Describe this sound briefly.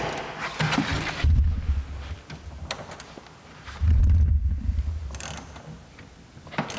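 Ratchet wrench clicking in quick runs while the side mirror's mounting screw is undone, with scraping and handling noise. Two heavy low thumps stand out.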